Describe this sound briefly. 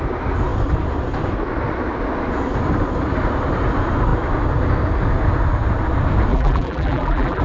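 Wind rushing over the microphone as a Dualtron Thunder electric scooter rides at speed, with a faint whine from its hub motors that drifts in pitch. The sound grows slightly louder through the stretch.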